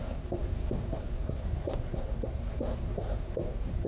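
Whiteboard marker writing on a whiteboard: a dozen or so short, faint, irregular strokes and taps as an expression is written out.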